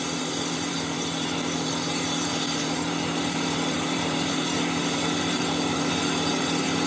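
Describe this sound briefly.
CNC wood lathe turning a baseball bat on its finishing pass, a circular saw blade cutting the wood blank as it spins. It runs steadily, a mix of motor tones over the noise of the blade cutting wood.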